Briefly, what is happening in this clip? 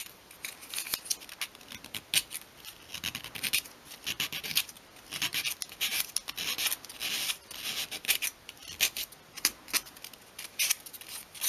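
Small piece of sandpaper rubbed by hand over a small block of obeche softwood, rounding off its corners.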